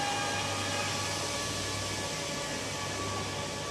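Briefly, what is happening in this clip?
Several electric car-polishing machines running at once on car paint: a steady whirring with several high, even whining tones and a low hum underneath.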